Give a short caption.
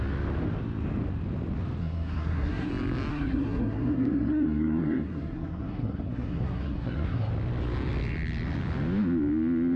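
Motocross bike engine heard from onboard the bike, revving hard and backing off over and over as the rider accelerates out of turns and rolls off the throttle. Pitch climbs in repeated surges, with a steady rush of wind and engine noise underneath.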